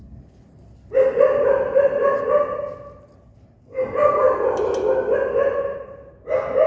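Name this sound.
dog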